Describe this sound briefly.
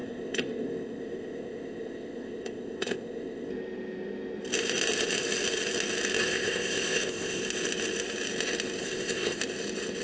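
Stick-welding arc running over a steady hum.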